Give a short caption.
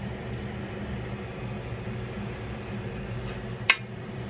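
Dried whitebait sheets shallow-frying in oil in a pan, a steady sizzle, with a few sharp clicks of the cooking utensil against the pan.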